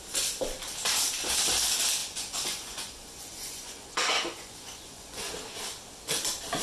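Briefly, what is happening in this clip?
Plastic packaging crinkling and rustling as items are unwrapped and handled in a cardboard box.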